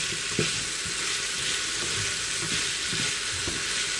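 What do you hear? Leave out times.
Carrots and peppers sizzling as they sauté in a frying pan.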